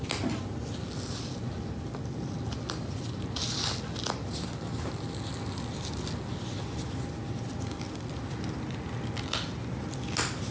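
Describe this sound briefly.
An old adhesive central-line dressing being peeled off a plush teddy bear's fur with gloved fingers.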